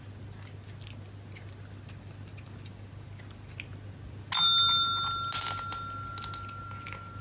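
A cat's paw presses a red pet call bell about halfway through, and it rings with a clear tone that slowly fades. A second tap about a second later cuts off the bell's higher overtones.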